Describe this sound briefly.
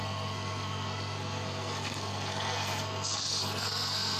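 Steady, unchanging machine hum from dental surgery equipment.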